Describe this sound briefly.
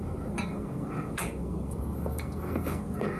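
A person chewing and biting food.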